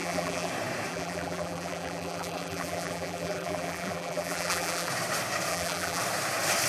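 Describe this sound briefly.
Sugar cane combine harvester running as it cuts and chops cane, with the tractor hauling the cane wagon alongside: a steady, loud machinery din.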